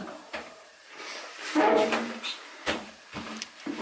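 A few soft, scattered knocks and bumps in a small bathroom, with a boy saying a single word, "I", about two seconds in.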